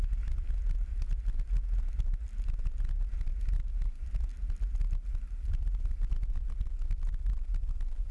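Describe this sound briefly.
Wind buffeting a GoPro's microphone while skiing downhill at speed: a steady, loud low rumble, with a fainter hiss from the skis running over packed snow.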